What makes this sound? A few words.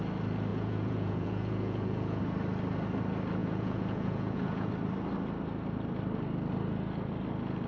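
lawn tractor engine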